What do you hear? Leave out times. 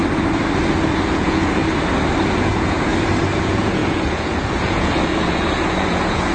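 Drilling rig machinery running: a steady mechanical drone with a constant hum, broken by a few sharp clicks.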